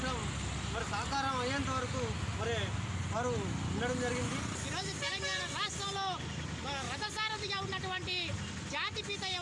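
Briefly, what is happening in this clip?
A man speaking continuously over a steady low rumble.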